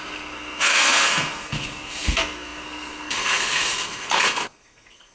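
Toilet paper being pulled off the roll in a plastic wall-mounted holder: a rustling, rattling run of pulls with a few knocks, ending with a sharp snap about four seconds in as the sheet is torn off against the holder's lid.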